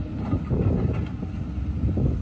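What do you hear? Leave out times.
Diesel engines of Caterpillar 320C hydraulic excavators running steadily as they dig, a constant low drone.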